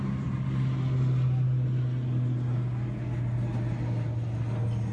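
An engine running steadily with an even low hum over street background noise.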